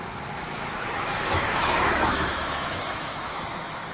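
A road vehicle passing by. Its engine and tyre noise swells to a peak about two seconds in, then fades away.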